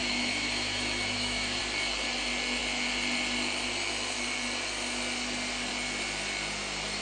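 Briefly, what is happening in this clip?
Rupes dual-action polisher with a foam pad running on car paint, a steady motor hum with the pad rubbing.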